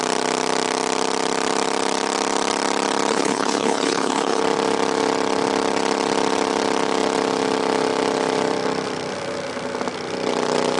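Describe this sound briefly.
The 900cc parallel-twin engine of a Triumph Bonneville Scrambler 900, running through an aftermarket 'VW pipes' exhaust while the bike is ridden.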